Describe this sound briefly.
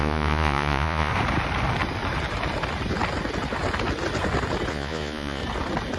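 Strong wind buffeting the microphone over the steady rumble of a moving steam-hauled train.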